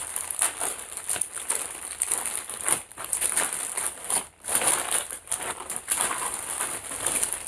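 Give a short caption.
Plastic courier mailer bag crinkling and rustling in irregular bursts as hands grip, twist and pull at it to open it.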